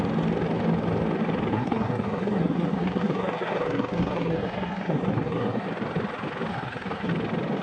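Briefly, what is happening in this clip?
Bell 412HP helicopter running with its rotor turning: its twin turboshaft engines give a steady whine over the rhythmic chop of the four-blade main rotor.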